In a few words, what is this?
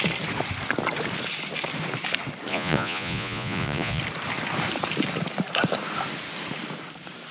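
water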